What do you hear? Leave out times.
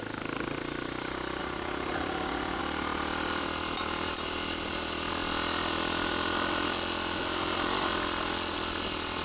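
Trail motorcycle engine running while riding over a rough gravel dirt track.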